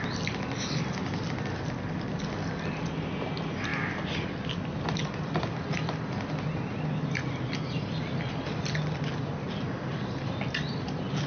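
A man chewing rice and mashed vegetable bhorta with small wet mouth clicks and smacks, while his fingers work rice on a steel plate. There is a sharper click near the end, over a faint steady hum.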